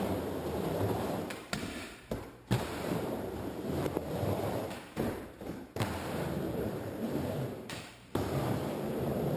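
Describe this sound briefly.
Skateboard rolling back and forth on a wooden mini ramp, its wheels making a steady rumble broken by many sharp knocks and thuds from the board striking the ramp.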